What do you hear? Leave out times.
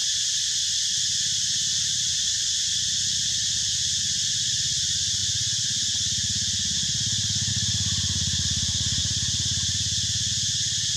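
Steady, unbroken insect chorus, a high even drone with no pauses.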